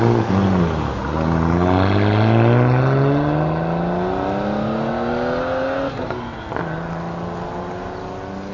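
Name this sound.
car engine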